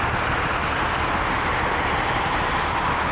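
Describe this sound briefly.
Boeing 747-400F freighter's four jet engines at takeoff thrust during the takeoff roll.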